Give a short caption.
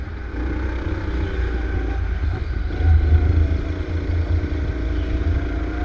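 Go-kart engine running hard.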